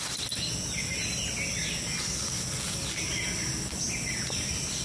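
Forest ambience: small birds chirping now and then over a steady high insect drone, with a couple of faint clicks.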